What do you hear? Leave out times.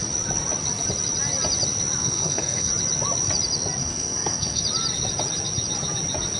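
Outdoor ambience of insects.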